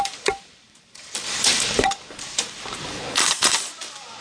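Gas blowback airsoft rifle, a KWA LM4, firing sharp single shots: two near the start, one about two seconds in, and a quick group of three near the end, the first three with a short ringing tail.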